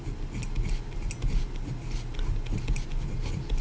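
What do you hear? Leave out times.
Pen writing on paper: faint, irregular scratching and tapping strokes as letters are written.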